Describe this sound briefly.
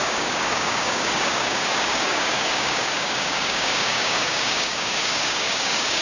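Whitewater of a mountain creek rushing over rocks, a loud steady rush of water.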